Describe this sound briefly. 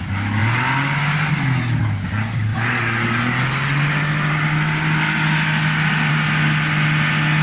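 Suzuki Grand Vitara's V6 engine revving hard again and again in deep mud.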